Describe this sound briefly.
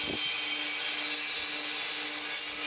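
Motor-driven stophead mechanism running steadily during a test run.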